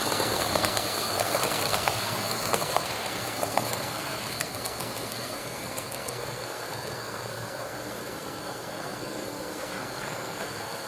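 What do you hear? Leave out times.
Model electric trains running on layout track.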